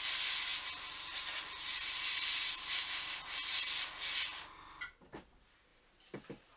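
A hair dryer blowing, with a steady motor hum and whine under the rush of air, rising and falling in loudness. It switches off about four and a half seconds in, followed by a few light knocks.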